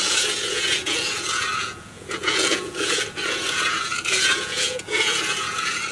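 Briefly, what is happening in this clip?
Metal spatula stirring and scraping in a metal wok.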